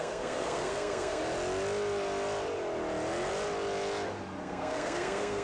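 A car engine revved hard over and over, loud, its pitch climbing and dropping about once a second under a heavy rush of exhaust noise.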